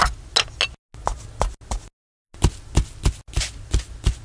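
Short, sharp plastic clicks and taps of a cosmetic powder compact being handled and opened, about a dozen in three quick runs broken by brief silences.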